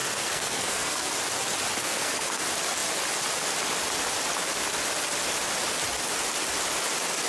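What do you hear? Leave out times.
Steady rain falling.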